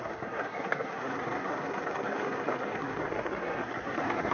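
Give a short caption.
Kart engine running under load, heard from the driver's seat, its pitch climbing several times as it picks up speed out of the corners, over a dense rush of wind and engine noise.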